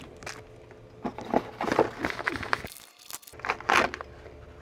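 Plastic packaging crinkling and rustling as a small anti-static bag and a padded mailer are handled and opened by hand, in irregular bursts with a short pause midway.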